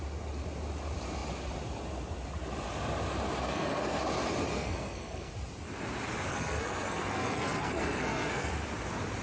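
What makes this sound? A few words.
ocean waves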